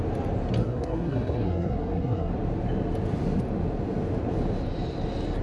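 Car cabin noise while driving slowly over cobblestones: a steady low rumble of engine and tyres on the stone paving, with a faint click about half a second in.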